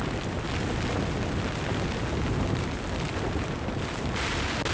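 Typhoon wind and driving rain battering a dome tent, heard from inside: a loud, steady roar with low rumbling buffets on the fabric. About four seconds in, a brighter hiss of heavier rain or a gust sweeps over it.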